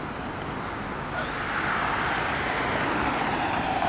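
City street traffic noise from cars and engines, getting a little louder about halfway through as a vehicle goes by.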